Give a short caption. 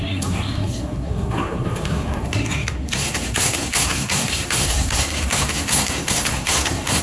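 Hand saw cutting tree branches.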